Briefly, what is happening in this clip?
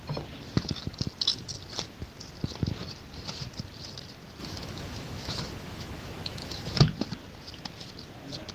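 Hands shaping soft yeast dough into balls on a metal tray: quiet, irregular pats and squishes of the dough with a few light knocks against the tray.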